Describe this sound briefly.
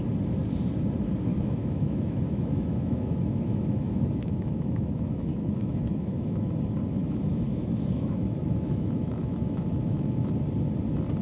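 Steady engine and airflow noise inside the cabin of an Airbus A320-family airliner climbing after takeoff, mostly low in pitch, with a faint steady whine above it.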